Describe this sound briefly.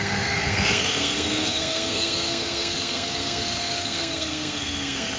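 Small fruit-juicer electric motor run through a drill's variable-speed trigger switch. It hums at low speed.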